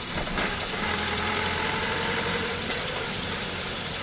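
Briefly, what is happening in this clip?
VAZ-2109 petrol engine heard from inside its own engine bay while the car is driven.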